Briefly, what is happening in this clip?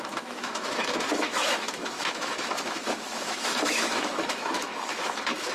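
Sailboat under way in strong wind: a steady rush of wind and water, with repeated sharp knocks and creaks from the boat.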